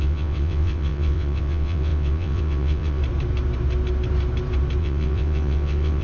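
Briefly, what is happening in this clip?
Cab of a Swedish Rc4 electric locomotive.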